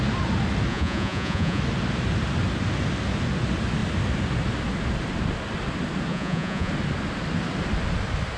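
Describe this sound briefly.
Ocean surf washing onto a sandy beach, a steady wash of noise, with wind gusting across the microphone as an uneven low rumble.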